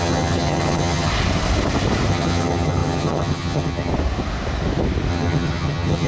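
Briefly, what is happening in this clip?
Boeing 767-300F freighter's twin jet engines at takeoff.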